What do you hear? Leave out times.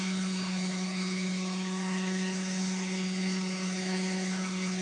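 Omega MegaMouth centrifugal pulp-ejection juicer running at full speed with a steady, loud motor whine while apple, cucumber and bunched dandelion greens are pushed through its spinning cutting basket.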